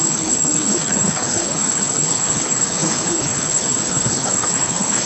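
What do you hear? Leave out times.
Steady high-pitched drone of forest insects, with an unbroken low rumble beneath it.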